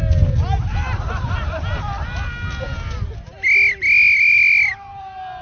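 Referee's whistle blown twice, a short blast and then a longer steady one of about a second, about two-thirds of the way in. Before it, shouting voices over a low rumble.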